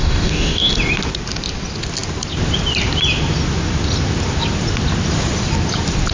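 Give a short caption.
A long-tailed macaque eating a banana close to the microphone: irregular wet chewing and lip-smacking clicks.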